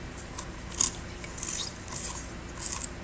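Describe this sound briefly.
A pencil being sharpened in a small handheld sharpener: irregular dry rasping scrapes in two runs of strokes.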